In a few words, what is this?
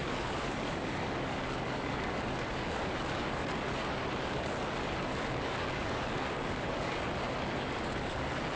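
vehicle wind noise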